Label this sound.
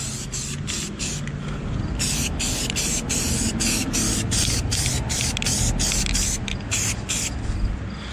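spray paint can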